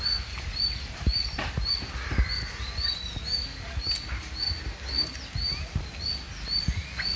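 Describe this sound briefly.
Village outdoor ambience.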